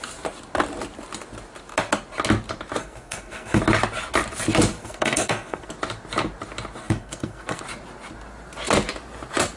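Irregular plastic clicks and knocks as a battery pack is handled and slid onto a camcorder, with a busy run of clicks about three and a half to five and a half seconds in and a few sharper single clicks near the end.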